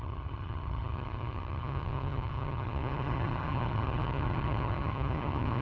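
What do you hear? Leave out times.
Motorcycle running on the road at a low, steady level.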